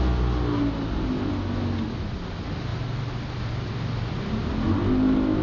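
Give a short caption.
A boat engine running under way.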